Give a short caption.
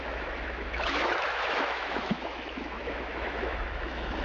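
Wind and surf on a sandy beach.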